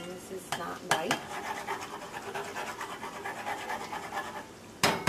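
A metal spoon scraping and knocking against a pot as empanadas are turned in hot frying oil, with a few brief ringing clinks near the start and two sharp knocks close together near the end. The oil crackles steadily underneath.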